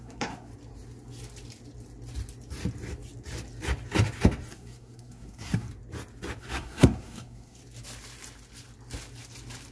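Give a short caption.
Household handling sounds: a run of knocks and clatters.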